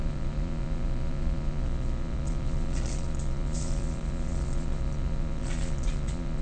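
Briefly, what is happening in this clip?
Steady electrical mains hum with a stack of evenly spaced overtones, picked up by the recording.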